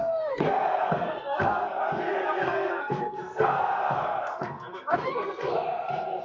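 Many voices shouting long, wavering cheers over the stamping of a marching infantry column's boots, about two steps a second.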